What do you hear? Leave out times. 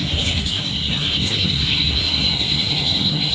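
A continuous high-pitched alarm with a rapid warble, sounding without a break, over a low steady motor hum.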